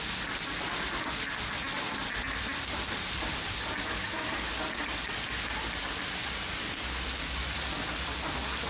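Mallard ducks quacking in scattered short calls, heard over a steady rushing hiss.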